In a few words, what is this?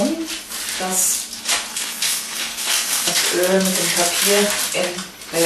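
paper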